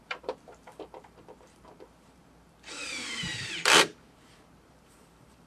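Cordless drill/driver driving a grille bolt: a few light clicks and taps of handling, then about a second of motor whine falling in pitch, ending in a short loud burst.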